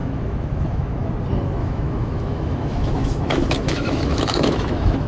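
Plastic dolls and toys clattering and rustling as hands rummage through a cardboard box of them, with a run of sharper clicks and rustles about three to four seconds in. Under it, a steady low rumble.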